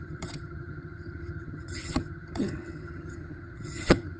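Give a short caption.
Trading cards being slid one at a time off a small stack held in the hand, giving a handful of short, sharp clicks and flicks. A steady low hum runs underneath.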